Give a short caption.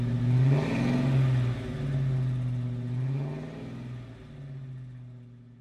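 Car engine revving up and down several times.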